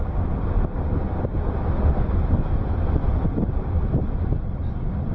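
Steady road and engine noise inside a moving car, with a low rumble and wind on the microphone.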